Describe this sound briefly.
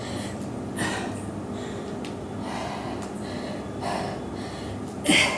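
A woman breathing hard through a set of weighted squats.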